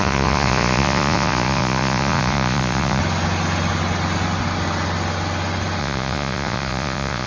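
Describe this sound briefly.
John Deere 4020 tractor's six-cylinder engine running steadily under load while pulling a five-bottom moldboard plow through wheat stubble.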